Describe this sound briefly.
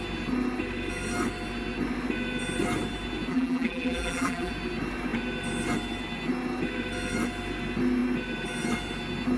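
Sirona CEREC MC XL dental milling unit grinding a ceramic block with its two water-cooled diamond burs.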